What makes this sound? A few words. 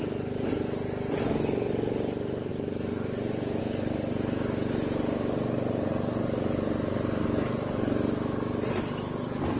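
lawn mower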